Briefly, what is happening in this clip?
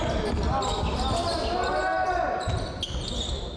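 Live basketball game sound: the ball bouncing on the hardwood court in repeated sharp knocks, with players and coaches shouting on court.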